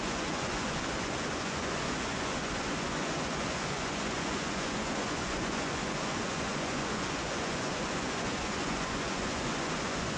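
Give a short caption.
A steady, even hiss with no speech and no changes.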